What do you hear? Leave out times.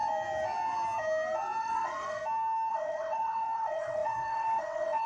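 Several emergency-vehicle sirens sounding at once and overlapping.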